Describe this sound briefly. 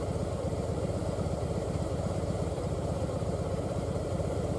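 Harley-Davidson Breakout's V-twin idling steadily while its idle speed is being lowered from about 1,000 rpm toward 900 rpm.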